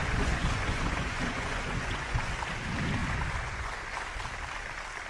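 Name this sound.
crowd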